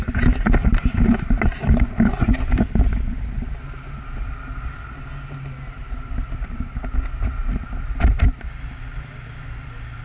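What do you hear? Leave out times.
Wind buffeting a camera microphone on a tandem paraglider in flight, in gusty, rumbling bursts.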